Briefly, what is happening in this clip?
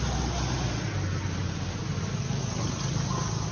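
Steady outdoor background noise: a constant low rumble under an even hiss.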